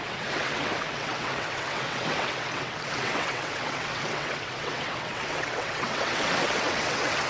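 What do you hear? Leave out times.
Small waves washing ashore.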